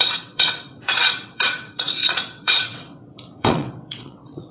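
Metal spoon clinking and scraping against a steel serving platter while meat is spooned onto it. There are about eight quick clinks, each with a short ring, in the first three seconds, then one duller knock.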